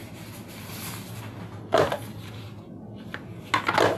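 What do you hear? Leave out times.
Plastic gloves rustling softly as dough is handled.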